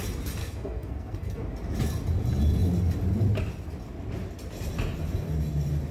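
Metal shopping cart rolling off a moving walkway and across the floor, its wheels giving a low rattling rumble, with a few sharp clicks and clinks.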